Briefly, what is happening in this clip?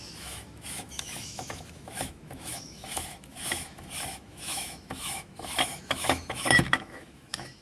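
Cast-aluminium hand meat grinder being taken apart.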